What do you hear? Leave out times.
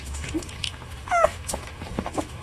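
Very young puppies, eyes just opening, squeaking and whimpering softly in short calls.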